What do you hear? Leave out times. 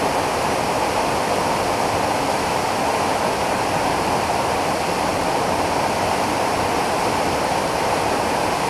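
Waterfall pouring steadily into a pool, a constant loud rush of water.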